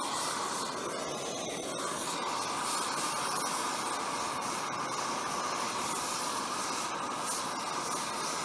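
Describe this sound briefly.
Oxyhydrogen (water-electrolysis) torch flame hissing steadily as it heats a boiler tube coil for brazing. The flame is running cold, which the builder puts down to too little current and too little electrolyte in the torch.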